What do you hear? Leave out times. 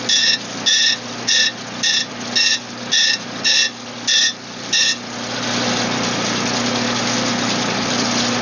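CabKing 6-inch cabochon machine running, with a dopped stone pressed against its wet diamond wheel.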